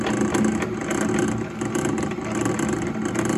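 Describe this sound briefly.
Powermatic floor drill press running with a steady motor and spindle hum as the bit is fed down into an oiled metal block held in a vise.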